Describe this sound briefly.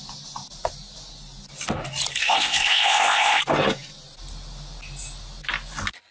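Thin batter poured through a fine stainless-steel sieve into a glass bowl.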